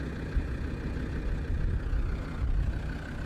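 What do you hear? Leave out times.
Land Rover Discovery 2's 2.5-litre inline-five turbodiesel (Td5) running at a steady idle.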